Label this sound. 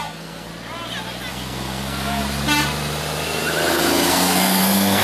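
car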